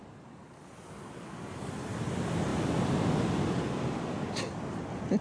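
A sea wave breaking and washing up a pebble beach, swelling to a peak about two and a half seconds in and then easing off, with a few short clicks near the end.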